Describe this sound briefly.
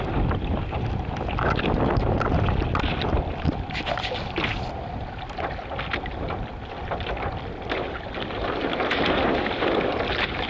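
Choppy lake water slapping and splashing against the hull of a small boat.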